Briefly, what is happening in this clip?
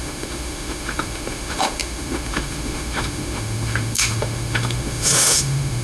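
Close-miked chewing of food.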